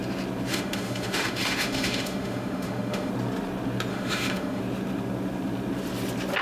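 Soft rustling and rubbing as the protective plastic film is peeled off a presensitized copper-clad circuit board and the board is handled and set down on cardboard, over a steady low hum. There are a few sharper handling clicks near the end.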